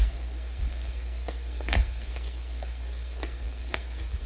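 Trading cards being thumbed through one by one in the hand: faint, irregular clicks and snaps of card stock, about one every half second, the loudest about two seconds in, over a steady low hum.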